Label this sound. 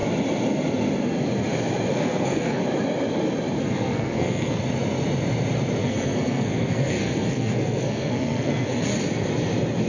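freight train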